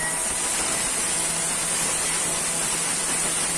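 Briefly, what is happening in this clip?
Electric grinder grinding dried chickpeas into flour.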